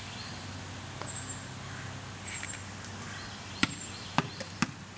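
A basketball being dribbled on a concrete driveway: four sharp bounces starting a little before four seconds in, about two a second.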